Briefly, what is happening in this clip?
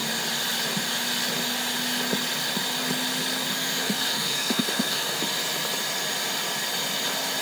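Portable carpet extractor running steadily, its motor humming under a constant hiss of suction as the hose tool is drawn across car floor carpet. The hum shifts slightly in pitch a few times.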